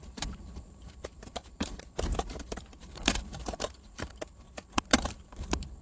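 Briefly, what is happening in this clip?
Typing on a computer keyboard: a run of irregular key clicks, with a few louder keystrokes among them.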